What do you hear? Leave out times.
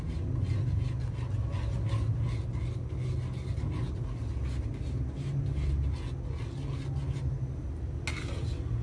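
Metal spoon stirring thick spaghetti sauce in a metal pan, scraping and rubbing against the pan with occasional sharp clicks. A steady low rumble runs underneath throughout.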